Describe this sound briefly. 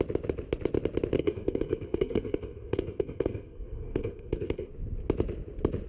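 Fireworks display: aerial shells bursting in rapid, continuous succession, a dense run of sharp bangs and crackles with no pause.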